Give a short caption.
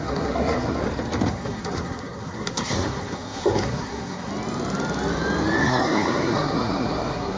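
Automated side-loader garbage truck working at the curb: diesel engine running under the hydraulic arm, with sharp clanks as the cart is dumped into the hopper.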